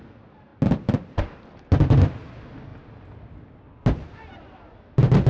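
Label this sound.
fireworks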